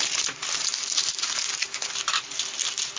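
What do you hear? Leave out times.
Foam packing sheet crinkling and rustling as it is handled and cut open with scissors.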